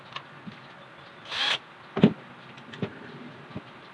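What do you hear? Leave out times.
Scattered clicks and knocks of an electric fan's plastic motor housing being handled and fitted together, with two short bursts of a cordless drill driving screws.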